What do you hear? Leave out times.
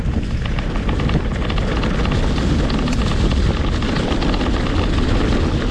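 Mountain bike moving over a trail: steady wind rushing over the microphone, with the tyres and bike rattling and knocking over the ground.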